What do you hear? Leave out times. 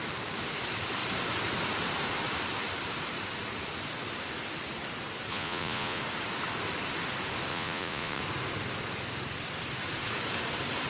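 Ocean surf breaking on the beach.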